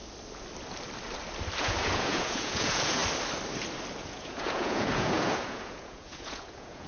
Soundscapes > Nature
WATRSurf-Gulf of Mexico Offshore, Waistdeep in Gulf, breaking waves, strong surf 545AM QCF Gulf Shores Alabama Zoom H3VR
4-channel surround audio, Waist-Deep in gulf of mexico with strong surf.
wind, field-recording, surf, beach